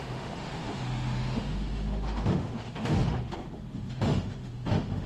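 Diesel engine of heavy earthmoving machinery running at work, with a few sharp, noisy crashes in the second half.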